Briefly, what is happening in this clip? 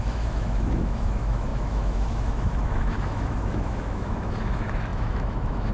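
Nukeproof Scout hardtail mountain bike riding along a trail: a steady low rumble of wind on the microphone and tyres rolling over the ground.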